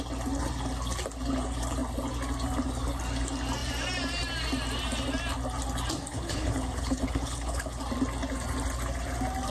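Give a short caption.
Bathroom sink faucet running in a steady stream into the basin during tooth brushing.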